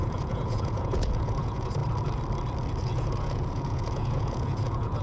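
Steady low rumble of a car's engine and road noise heard from inside the cabin, with a faint steady whine over it.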